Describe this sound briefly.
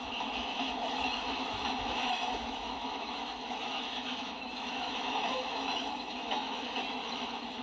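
Freight cars (covered hoppers and tank cars) of a manifest train rolling past on the track: a steady rumble of wheels on rail, with scattered sharp clicks and knocks.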